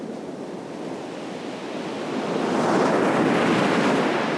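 Ocean surf on a beach: a wave breaks and washes up, swelling to its loudest a little past halfway and then fading. Some wind on the microphone.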